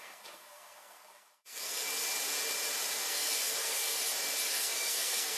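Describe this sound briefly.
Apollo Pro-Spray 1500-3 HVLP turbine sprayer spraying finish.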